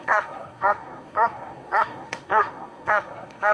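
A black dog barking steadily and rhythmically, about two barks a second, at a motionless decoy holding a bite sleeve, as in the hold-and-bark phase of protection work.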